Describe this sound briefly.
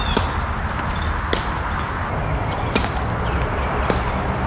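Tennis balls struck by rackets in a rally.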